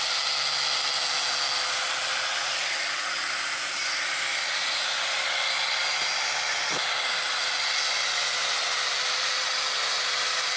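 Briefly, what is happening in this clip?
Handheld electric sander with a round sanding pad running steadily on a solid jackfruit (langka) wood door: a steady motor whine over the hiss of the abrasive on the wood.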